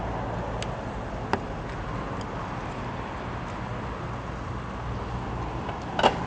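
Steady rushing background noise with a few sharp clicks or taps; the loudest click comes a little after five and a half seconds in.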